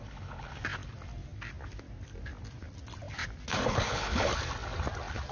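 A sudden splash in shallow pool water about three seconds in, followed by sloshing that dies away, as a pigtail macaque moves in and out of the water at the stone edge.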